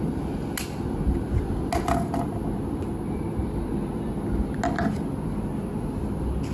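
A few sharp clicks and taps from handling a blood glucose meter and its test strip on a wooden tabletop, over a steady background hiss. One click comes about half a second in, a small cluster follows about one and a half seconds in, and a close double click comes about four and a half seconds in.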